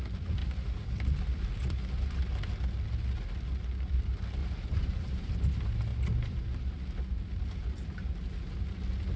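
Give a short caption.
Heavy rain falling on a car, heard from inside the cabin, over the steady low rumble of a freight train of tank cars rolling past.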